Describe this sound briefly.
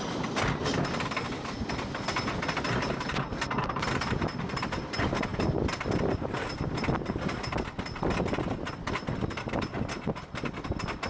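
Wooden roller coaster train rolling out onto the chain lift hill and climbing it, heard from the front seat.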